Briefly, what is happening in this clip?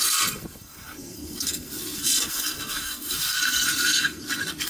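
Outdoor cooking sounds.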